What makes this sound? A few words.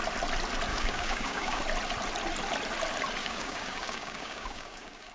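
water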